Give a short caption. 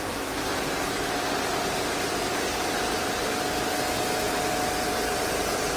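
Richpeace multi-needle quilting machine running.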